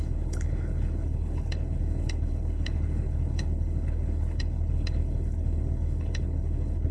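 Mercedes-AMG GT53's 3.0-litre turbocharged inline-six idling, heard as a steady low hum inside the cabin. A light tick repeats evenly about every 0.6 seconds over it.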